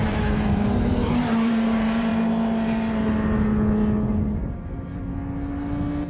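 Motorcycle engine running hard at high revs, a steady held note over a rush of noise. About four and a half seconds in, it drops back and settles on a slightly higher note before fading out.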